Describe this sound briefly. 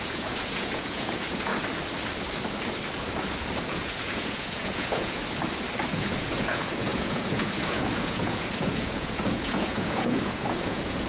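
Water splashing and dripping.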